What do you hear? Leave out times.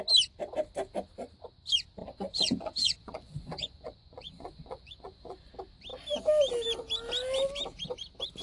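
Newly hatched chick peeping.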